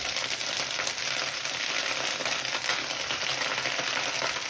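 Hot olive oil in a frying pan sizzling and crackling with many quick spits as handfuls of rinsed, still-wet broccoli rabe are dropped in; the water on the greens hitting the hot oil makes it spatter.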